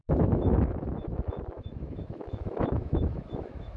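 Wind buffeting an amateur camera's microphone outdoors, loudest at first and easing off, with a faint high beep repeating about three times a second.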